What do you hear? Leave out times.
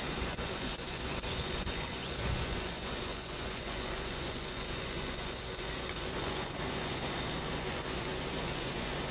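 A dense chorus of chirping insects: a high, steady shrill with repeated short pulsing notes.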